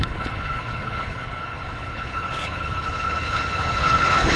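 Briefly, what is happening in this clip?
Boeing 737 MAX with CFM LEAP-1B engines taking off at takeoff thrust.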